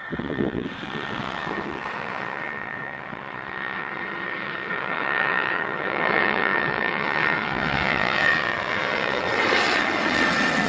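Airbus A320-family twin-jet airliner on final approach with gear down, its engines giving a steady high whine over a rushing rumble that grows louder as it comes close overhead. Near the end the whine drops in pitch as the aircraft passes.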